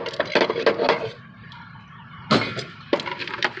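Small hard parts clicking and clinking together as they are handled and rummaged through in a parts tray. There is a quick run of clicks, a short lull, then a few sharper single clicks.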